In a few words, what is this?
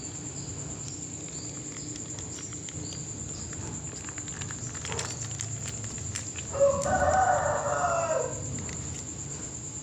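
animal call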